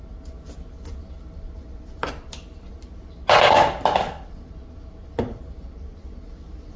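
Kitchen knife clicking on a bamboo cutting board as a raw chestnut is scored, then a loud clatter of chestnuts against a metal bowl as the next one is taken, and a single knock as it is set down on the board.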